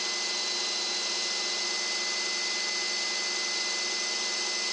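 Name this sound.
rc helicopter rotor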